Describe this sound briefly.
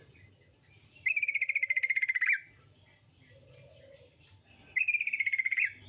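Yellow-vented bulbul giving its 'cuk cuk' call.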